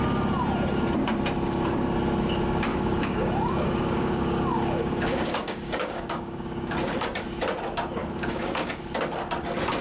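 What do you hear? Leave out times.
Multi-blade frozen fish cutting machine running, a rapid clatter of blades and mechanism as it chops a frozen fish.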